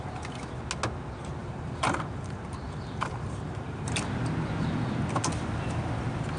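Scattered sharp clicks and light clatter of a screwdriver and plastic steering-column trim being worked loose under a Mazda Miata's dash, about half a dozen separate clicks over a low steady background.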